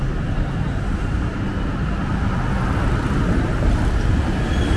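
Street traffic with motor scooters passing, a steady low engine rumble over road noise that gets louder toward the end.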